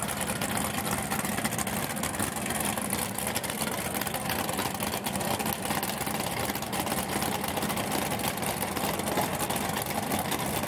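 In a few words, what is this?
car engine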